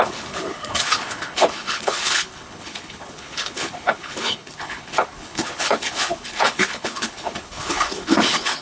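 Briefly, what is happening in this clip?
Cleaver cutting through a peeled raw vegetable and striking a wooden chopping board: irregular sharp knocks, some in quick runs, with short pauses between. Birds call faintly in the background.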